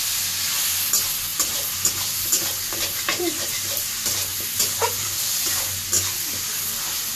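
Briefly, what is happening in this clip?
Pieces of meat frying in a steel kadhai, sizzling steadily.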